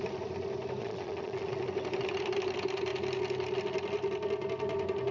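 Ensemble of taiko drums beaten fast with sticks, a dense unbroken run of strokes over a steady ringing drum tone.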